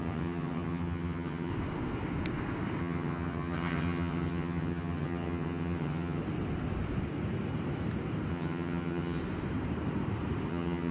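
Boeing 737-800's CFM56 jet engines running at taxi idle, a steady noise mixed with wind on the microphone.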